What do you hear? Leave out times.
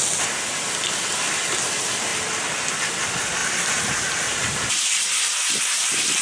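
Adjustable hose spray nozzle hissing as its jet of water strikes a pleated pool filter cartridge and splashes into a tub below.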